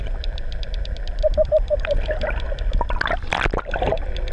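Underwater sound picked up by a handheld camera dipped below the sea surface: a steady low rumble with faint, evenly spaced ticking, and a burst of splashing about three and a half seconds in as waves wash over the camera.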